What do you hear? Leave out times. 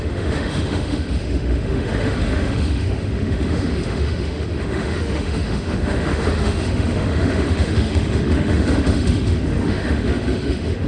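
CSX freight train's cars rolling past close by: a steady rumble of steel wheels on the rails with repeated clickety-clack over the rail joints.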